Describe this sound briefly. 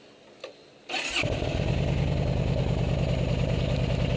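Motorcycle engine started after a couple of faint clicks.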